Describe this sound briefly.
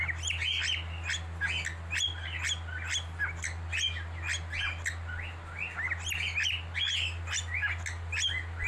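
Cockatiel singing.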